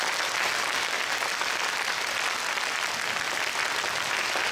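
Audience clapping steadily, applause only with no shouts or voices, given as a clap vote that is measured to score a contestant.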